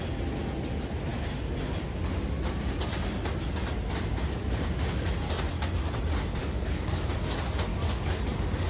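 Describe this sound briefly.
R160 New York City subway train pulling out of the station and passing close by, with a steady rumble and wheels clattering over the rail joints, the clatter coming faster as it gathers speed.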